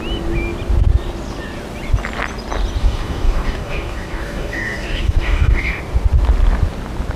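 Small birds chirping and twittering, short quick calls, with scattered low thuds in the background.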